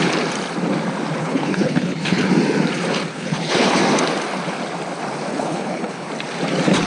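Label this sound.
waves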